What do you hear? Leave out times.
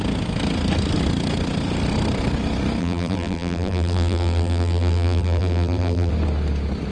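Onboard sound of a Briggs & Stratton LO206 single-cylinder four-stroke kart engine at racing speed.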